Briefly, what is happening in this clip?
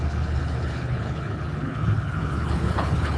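A car driving slowly past through a parking lot.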